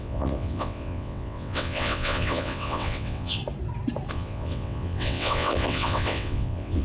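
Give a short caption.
Soft sand slab crumbling in a tub of water as hands break off pieces and squeeze and swish them: irregular splashing, sloshing and wet crumbling, over a steady low rumble.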